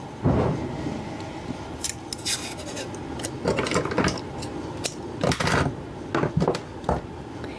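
Amber polyimide (Kapton-type) tape being pulled off its roll and cut into strips: a scattered run of short, sharp rips and snips.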